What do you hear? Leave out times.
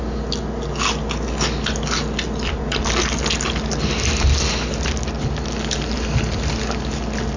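Close-miked eating of a bacon cheeseburger and fries: repeated bites and chewing with sharp crunches and clicks, over a steady low hum.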